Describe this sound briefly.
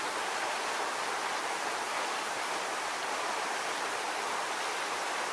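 Waterfall: water pouring and splashing in a steady, unbroken rush.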